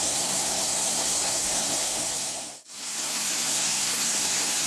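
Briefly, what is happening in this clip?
Steam train heard from a carriage window with a steady rushing hiss.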